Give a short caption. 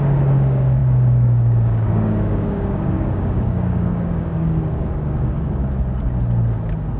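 1997 Jeep Cherokee's 4.0-litre inline-six with a straight-pipe exhaust, heard from inside the cab during a hard 0-60 run.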